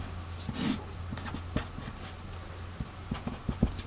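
Steady low electrical hum with light, irregular taps and clicks of a pen writing out a formula.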